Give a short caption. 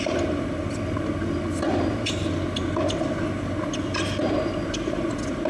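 Tennis ball being struck by rackets and bouncing on the court in a rally.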